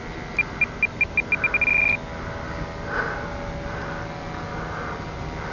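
Radio-control transmitter trim beeps: a run of short high beeps that come faster and faster as the trim button is held, then merge into a short steady tone. Left trim is being added to correct a model plane that is badly out of trim.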